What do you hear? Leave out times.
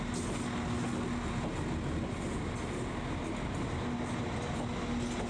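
Northern Ireland Railways Class 4000 diesel multiple unit moving along the platform: a steady diesel engine drone over the rumble of wheels on the rails.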